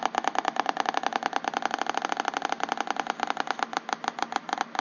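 HP Compaq Presario F500 laptop speaker popping by itself in a rapid, steady train of clicks, with nothing touching it. The technician takes it for a grounding fault, which he traces to a speaker wire shorted where a case screw pinched it.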